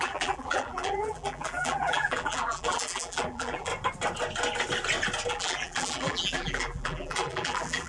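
A flock of Fayoumi and local laying hens clucking and muttering, with many quick taps as they peck at feed.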